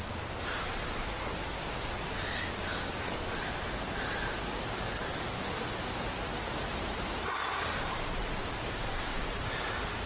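Steady outdoor background noise, an even hiss with faint high chirps in the first half. About three-quarters of the way in there is one brief, louder rush of noise lasting about half a second.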